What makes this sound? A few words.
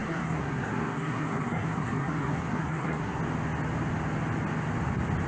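traffic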